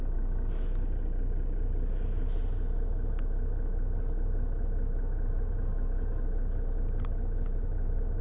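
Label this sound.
bus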